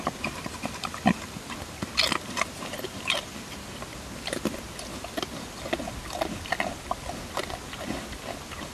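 Pig foraging with its snout in the undergrowth and chewing, heard as faint, irregular small crunches and rustles.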